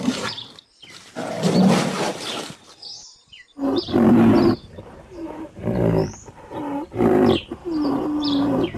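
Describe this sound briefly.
Rhinoceros calling.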